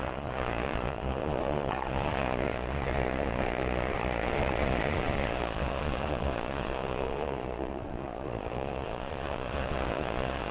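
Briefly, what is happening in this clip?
Wind rushing over an action camera's microphone in a tandem paraglider's flight.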